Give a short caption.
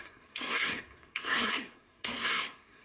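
Flat hand file rasping back and forth across a metal vise part.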